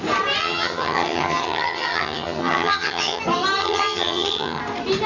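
A roomful of children talking and calling out over one another, many high voices overlapping without a break.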